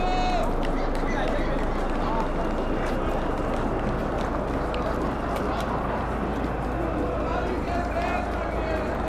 demonstrations, police chopper, with megaphone calling to people not to violate public order laws